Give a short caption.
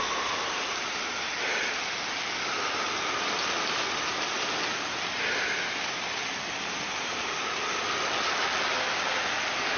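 Garden watering: water spraying steadily onto sugarcane mulch and young vegetable plants, an even hiss.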